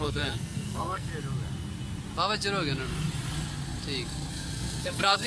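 A man's voice in short spoken phrases with pauses between them, over a steady low rumble.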